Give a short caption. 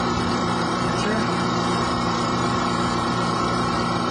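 A steady machinery hum made of several held tones, running evenly without change.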